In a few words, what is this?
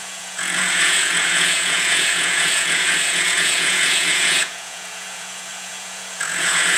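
rotary tool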